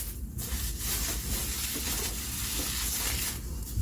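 Bubble wrap and packing material crinkling and rustling as they are handled and cut open, a dense run of small crackles.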